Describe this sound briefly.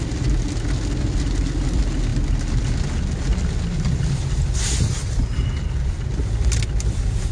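A car driving, heard from inside the cabin: a steady low rumble of engine and tyres on a snowy road, with a few short clicks along the way.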